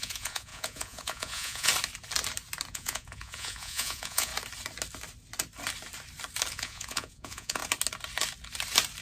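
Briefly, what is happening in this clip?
Small plastic bags of diamond painting drills crinkling in irregular crackles as they are handled and flipped through.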